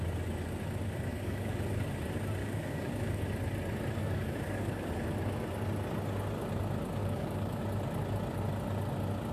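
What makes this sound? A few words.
diesel locomotive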